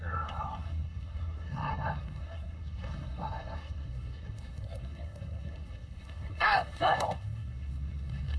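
Small dog barking in short high yips as it runs an agility course, several scattered barks and then a loud double bark about six seconds in. A steady low rumble of wind lies underneath.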